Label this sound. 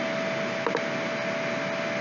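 mouse click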